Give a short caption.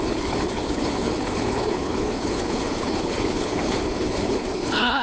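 126cc go-kart's 5 hp single-cylinder engine running steadily under load while the kart is driven over a bumpy, broken path, with chassis rattle and jolting mixed into the engine noise.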